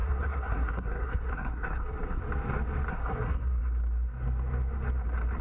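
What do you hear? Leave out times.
ATV engine running steadily under way along a dirt trail, heard from on board the machine.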